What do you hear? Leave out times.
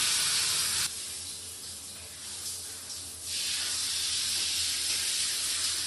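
Hot water running from a bath tap into a filling bathtub: a steady rushing hiss that jumps abruptly louder or softer a few times.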